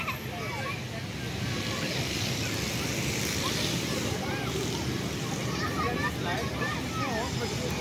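Outdoor playground ambience: a steady low rumble with faint voices of children and adults in the background.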